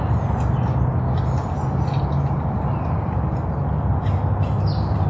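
Birds chirping outdoors, a few short downward-sliding chirps, over a steady low hum and scattered short clicks.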